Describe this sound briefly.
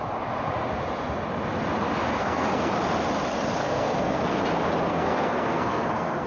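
Heavy trucks and cars passing on a highway: engine and tyre noise swells as each vehicle goes by and eases between them.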